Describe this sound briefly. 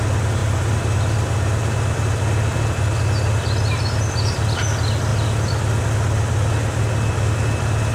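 Road vehicles at a closed crossing.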